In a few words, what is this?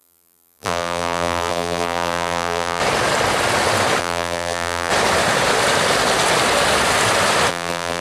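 surf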